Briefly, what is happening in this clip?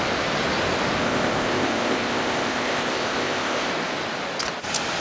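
Steady wash of surf on a sandy beach mixed with wind on the microphone.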